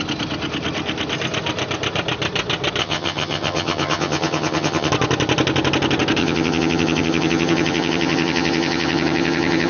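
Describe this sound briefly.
Antique John Deere tractor engine working hard under load as it pulls a weight-transfer sled, a rapid, even beat of exhaust pulses that grows steadily louder as the tractor comes closer.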